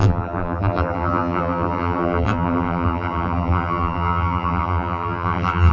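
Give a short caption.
Fat-tire electric bike being ridden: a steady rumble and rush of tyres and wind.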